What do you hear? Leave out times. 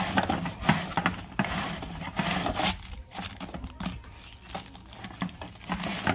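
Cabbage being shredded on a kraut board: the sliding box is pushed back and forth over the steel blades in a rapid run of scraping, slicing strokes.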